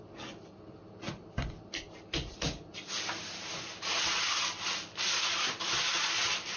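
Hands kneading and pressing a ball of dough on a wooden tabletop, with a few soft thumps, then a thin plastic carrier bag crinkling and rustling loudly from about three seconds in as the dough is wrapped in it.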